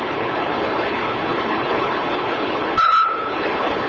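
Steady road and tyre noise heard inside a moving car. About three seconds in, a short sharp click with a brief ringing tone stands out above it.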